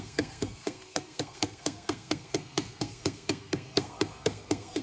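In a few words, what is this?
rubber mallet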